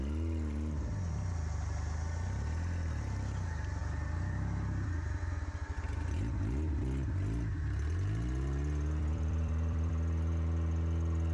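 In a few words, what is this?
car engine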